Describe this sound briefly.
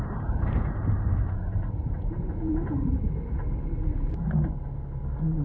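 Steady low rumble of a double-decker trolley bus driving, heard from its open top deck with wind buffeting the microphone.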